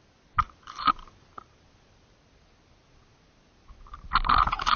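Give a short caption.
Crunchy knocks and scrapes picked up through the housing of a Water Wolf 2.0 line-mounted underwater fishing camera as it is worked on the line above a bucktail jig.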